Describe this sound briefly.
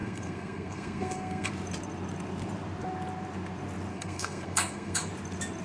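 Light clicks and rattles at a wire pet cage as cats move and play against it.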